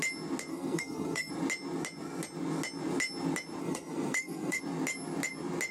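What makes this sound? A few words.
hammer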